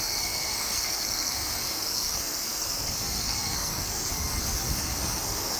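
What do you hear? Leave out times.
Cicadas droning in a steady high buzz over a faint low rumble.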